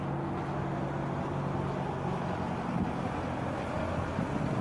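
Cessna 172 Skyhawk's piston engine and propeller droning steadily as the light plane passes close overhead. About three seconds in, the steady drone gives way to a rougher, uneven rumble.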